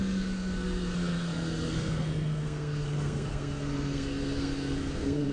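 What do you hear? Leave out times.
Kawasaki Ninja ZX-6R inline-four engine running at steady part throttle under way, its note slowly falling in pitch as the bike eases off.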